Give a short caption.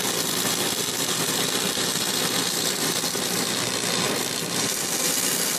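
Electric arc welding on a steel railing joint.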